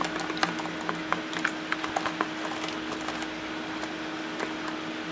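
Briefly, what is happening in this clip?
Light, irregular clicks and taps of a budgie's beak and claws on a laptop's screen and keys.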